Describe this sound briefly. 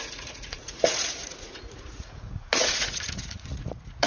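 A large kitchen knife paring a potato, and an axe chopping a thin branch on a wooden stump.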